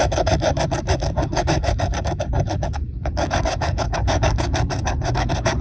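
Scratching the coating off a scratch-off lottery ticket: quick back-and-forth scraping strokes, several a second, with a short pause about two and a half seconds in.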